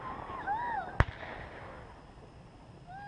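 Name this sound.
fireworks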